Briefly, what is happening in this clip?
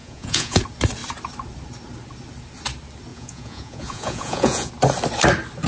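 Hands handling trading cards and a clear plastic card-box case.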